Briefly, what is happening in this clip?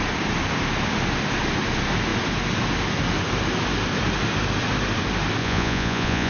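Waterfall rushing: a steady, even roar of falling water.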